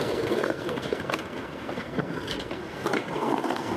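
Skateboard wheels rolling over concrete, a steady rumble with a few sharp clicks along the way.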